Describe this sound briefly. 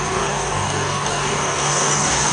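Electric stand mixer running at high speed, its wire whisk whipping cream with sugar in a stainless steel bowl.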